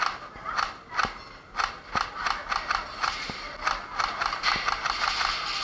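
Airsoft guns being test-fired: a series of sharp pops, a few single shots at first, coming faster, several a second, in the second half.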